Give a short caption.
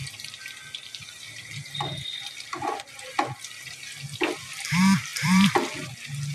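Hot oil sizzling steadily as karayappam balls and fritters deep-fry in a pan, with scattered light clicks and pops.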